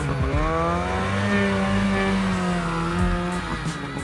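Polaris Pro RMK snowmobile's two-stroke engine revving up as the sled pulls away through deep snow, holding a high pitch, then dropping briefly and rising again near the end.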